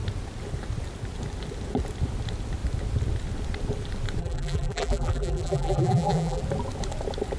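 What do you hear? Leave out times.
Muffled underwater sound picked up by an action camera below the surface: a low rumble of moving water with irregular gurgling and bubbling and a couple of sharp clicks.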